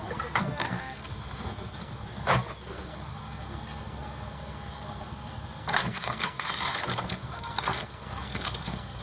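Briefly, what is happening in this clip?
Backhoe engine running steadily while its bucket repeatedly smashes down on a car body, each blow a sharp crunch of crumpling sheet metal.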